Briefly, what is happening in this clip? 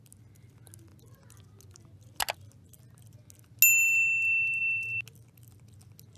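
A cat eating wet pâté from a steel bowl, with soft chewing and lapping clicks.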